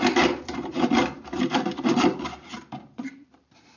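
A hand-held saw blade cutting through the side of a plastic engine-oil jug, with rasping back-and-forth strokes about two to three a second that stop a little after three seconds in.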